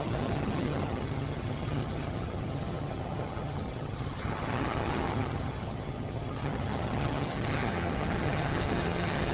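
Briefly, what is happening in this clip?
North Sea surf breaking on a beach, mixed with wind buffeting the microphone.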